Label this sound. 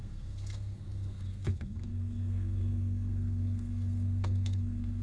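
trolling motor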